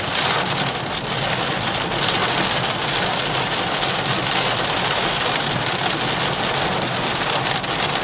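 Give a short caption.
Heavy rain drumming on a car's roof and windscreen, heard from inside the cabin, with the low hum of the BMW 118i's 1.5-litre engine and road noise beneath.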